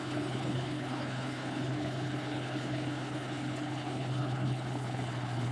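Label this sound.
tractor engine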